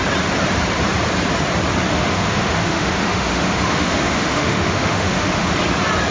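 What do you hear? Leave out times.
Steady rush of water streaming over the ride surface of an indoor standing-wave surf simulator.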